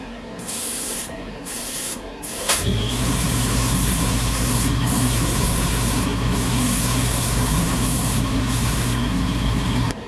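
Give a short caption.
Airbrush spraying yellow enamel, its hiss coming in short bursts as the trigger is pressed and released.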